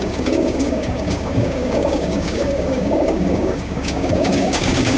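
Domestic pigeon cooing repeatedly in low, throaty phrases, with a short scratchy noise near the end.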